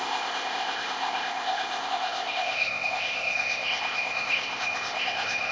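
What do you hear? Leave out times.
O gauge electric model trains running on three-rail track: the steady clatter of wheels and hum of motors.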